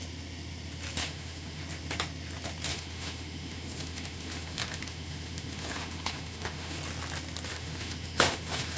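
Packaging around a book being handled and opened by hand: faint scattered rustles and small clicks, with one sharper click near the end.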